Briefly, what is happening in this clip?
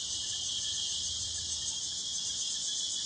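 Cicadas calling in a dense chorus: a loud, continuous high-pitched buzzing drone with a fast, even pulse, slowly growing louder.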